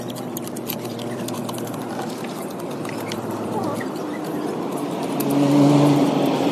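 A motor vehicle's engine running nearby, its pitch stepping a few times and growing louder to a peak about five and a half seconds in, over light clicks and crunches of crab shells being broken apart by hand.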